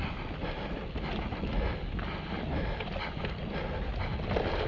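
Mountain bike riding over a rough, rocky trail: tyres knocking and the bike rattling over the rocks, with wind rumbling on the microphone.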